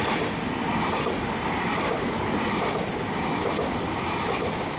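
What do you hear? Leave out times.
TGV high-speed train passing close by at speed.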